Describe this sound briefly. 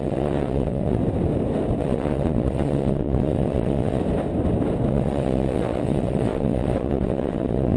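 Steady wind rushing over the microphone of a rider-worn camera during a gallop, with the galloping horse's hoofbeats on the training track beneath it.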